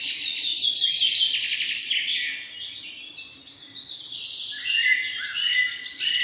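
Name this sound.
bird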